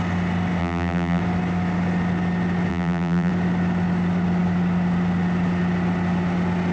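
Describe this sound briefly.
Heavy diesel engines of a continuous microsurfacing paver and its nurse truck running steadily under load, a constant low drone with a strong steady hum that does not change in pitch or level.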